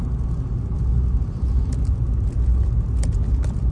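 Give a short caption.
Steady low engine and road rumble heard inside the cabin of a moving vehicle.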